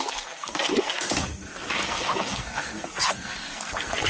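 Irregular splashing and handling knocks at the side of a small skiff as a small snook is landed with a landing net, over a low rumble.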